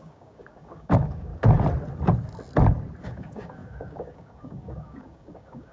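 Water splashing: four loud splashes in quick succession over about two seconds, followed by smaller splashes.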